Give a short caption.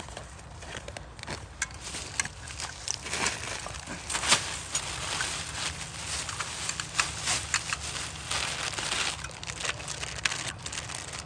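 Rustling and crinkling of plastic bags and dry leaves, with scattered clicks and knocks as camping gear is unpacked and a portable gas stove is set up by hand.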